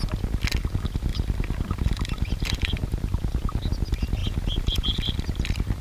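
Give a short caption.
Water running and splashing in a small rock fountain as lesser goldfinches bathe in it right beside the camera, a steady low wash throughout. Short high bird chirps come now and then.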